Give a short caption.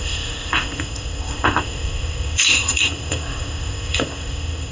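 Scattered small clicks and taps of a Manfrotto 055 tripod's centre-column parts being handled and fitted together.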